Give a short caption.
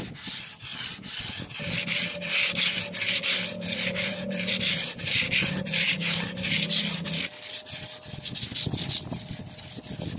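Rhythmic abrasive rubbing strokes on the steel blade, quick and even, with a faint ring from the metal.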